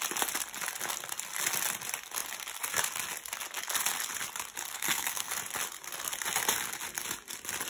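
Plastic packaging crinkling continuously as a long bundle of bagged diamond-painting drills is handled and unwrapped.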